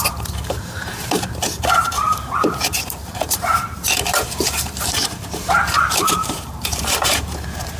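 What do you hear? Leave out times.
A car's wiring harness being crammed by hand through a hole in the body panel: irregular knocks and clicks of wires and connectors against the metal, with handling rustle and a few sharper knocks.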